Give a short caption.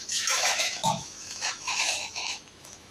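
Scissors snipping through a sheet of craft foam.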